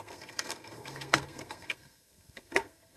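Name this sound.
sewing machine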